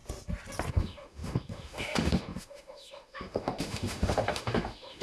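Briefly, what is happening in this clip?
Chickens clucking amid sharp knocks and rustling close by as horse feed is scooped into a feed bowl.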